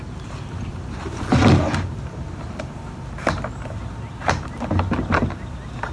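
A hard plastic gun case is handled on a wooden bench. There is a thump about one and a half seconds in, then several sharp clicks as the case is opened.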